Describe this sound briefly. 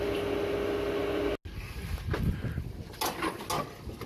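Plastic clicks and knocks from handling a solar panel's junction box and its broken connector latches.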